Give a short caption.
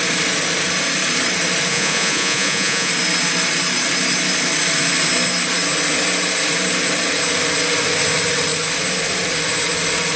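Electric motors and propellers of an X8 coaxial multirotor copter in flight: a steady buzzing whine with several held tones, heard close up from the camera carried on the copter.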